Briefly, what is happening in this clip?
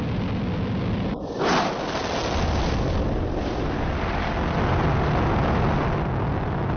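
A large firework rocket burning with a loud, steady rushing hiss as sparks and flame spray from its base.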